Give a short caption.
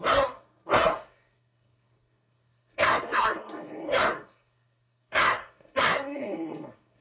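A springer spaniel barking repeatedly in short bunches of two or three sharp barks.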